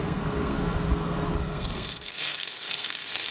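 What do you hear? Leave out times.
Stick welding with a 3.2 mm electrode on the steel hull.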